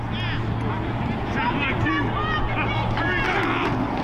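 Several voices on a football field shouting and calling over one another in short, unclear yells as a play starts, over a steady low hum that cuts off near the end.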